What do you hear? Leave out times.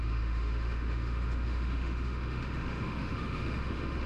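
Cab interior sound of a Chenglong 375 truck's diesel engine running steadily under way, heard from the driver's seat.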